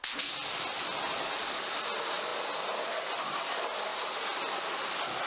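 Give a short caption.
Pressure-washer jet spraying and rinsing water against the underside of a car bonnet.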